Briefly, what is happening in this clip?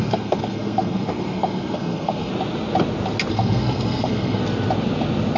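Road and engine noise inside a moving car's cabin in the rain.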